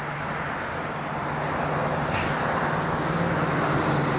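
Steady running noise of a motor vehicle, its low engine hum under road noise, growing slowly louder.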